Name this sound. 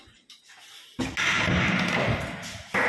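door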